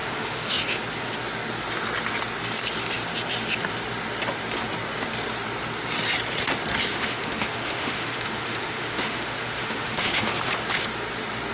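Light rustling and scattered soft clicks from handling a new phone's paper leaflet and packaging, with one sharper click about six and a half seconds in, over a faint steady hum.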